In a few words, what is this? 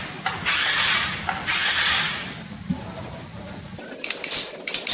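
RC car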